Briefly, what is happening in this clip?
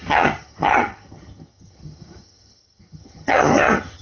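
Puppy barking in repeated bouts at a balloon, with quieter growling between the barks.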